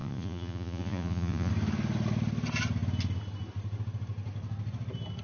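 A motorcycle engine running nearby, rising briefly in speed and loudness about one and a half seconds in, then settling back to a steady idle.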